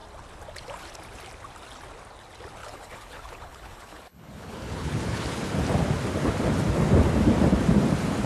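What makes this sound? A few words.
rain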